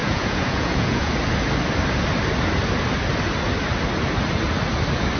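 Large waterfall, a steady rush of falling water, cutting in suddenly at the start.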